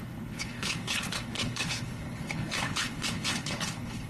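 A deck of tarot cards being shuffled by hand: a quick, irregular run of crisp card snaps that starts about half a second in.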